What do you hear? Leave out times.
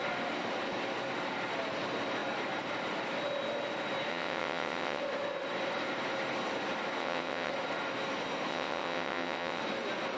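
HEMSAW DC8080 industrial bandsaw cutting through a pickup truck, a steady metallic grinding din with a constant high whine that does not let up.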